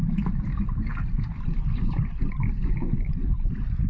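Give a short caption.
Muffled underwater sound of a swimming pool with swimmers finning through it: a dense, churning low rumble of moving water, with scattered faint clicks and taps.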